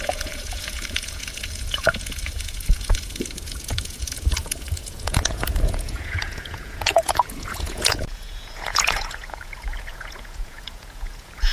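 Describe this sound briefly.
Underwater water noise as picked up by a camera beneath the surface: a low, steady rumble with scattered sharp clicks.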